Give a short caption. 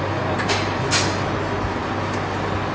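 Parked motor coach idling, a steady rumble and hum in an enclosed concrete bay.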